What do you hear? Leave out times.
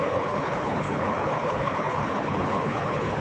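MTR Kwun Tong Line M-Train heard from inside the passenger car as it runs through the tunnel: a loud, steady rumble of wheels on rails.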